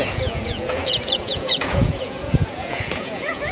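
Small birds chirping, short quick up-and-down calls coming in clusters, over low gusty rumbles of wind on the microphone.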